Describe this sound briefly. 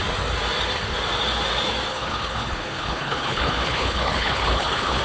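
Vintage 1970s Rivarossi HO-scale 2-8-4 Berkshire model steam locomotive, freshly serviced, running around the layout.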